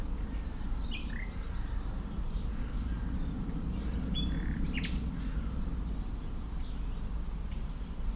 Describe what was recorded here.
10:00 Berlin, Tempelhofer Feld